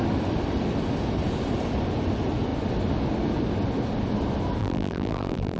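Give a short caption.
Passenger coaches of a departing Intercity train rolling past and away through an underground station, a steady rumble of wheels on track that slowly fades as the train pulls out.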